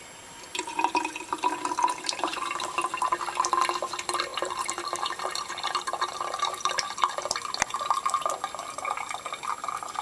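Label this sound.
water tap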